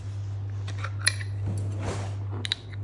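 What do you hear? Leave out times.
A metal spoon stirring dry panko breadcrumbs and chopped parsley in a ceramic bowl.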